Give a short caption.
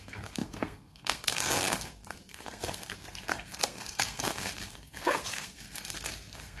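Clear plastic shrink wrap crinkling and tearing as it is peeled off a cardboard box, with irregular rustles and crackles.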